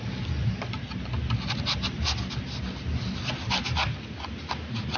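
Scraping and knocking on a bamboo pole as it is worked by hand, in short, irregular strokes, with a sharp knock at the very start. A low, steady rumble lies under it.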